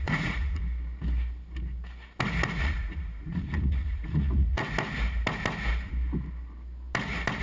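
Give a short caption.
A series of rifle shots fired during a practical shooting stage, often in quick pairs, with a steady low wind rumble on the microphone between them.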